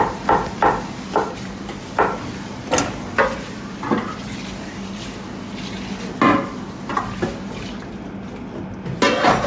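Onion being cut by hand with a knife, slices and pepper pieces dropping into an unglazed clay güveç: a quick run of crisp cuts about three a second, then slower scattered cuts and taps, with one louder knock about six seconds in.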